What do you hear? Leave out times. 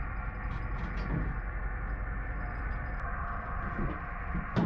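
A steady low rumble of the fishing boat's machinery, with several sharp knocks and thuds as wooden deck hatch covers are lifted and set down.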